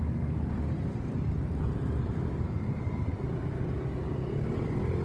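Motor scooter engines running among road traffic, a steady low rumble, heard from the back of a moving scooter.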